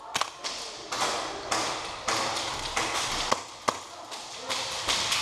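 Tokyo Marui Desert Warrior 4.3 gas blowback airsoft pistol firing: a few sharp single cracks spread out, two close together past the middle, over the rustle of movement.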